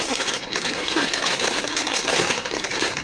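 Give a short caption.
Packaging being handled.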